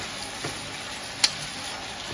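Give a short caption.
Beef slices and onions sizzling steadily as they are stir-fried in a frying pan, with sharp clicks of the spatula knocking and scraping against the pan at irregular intervals.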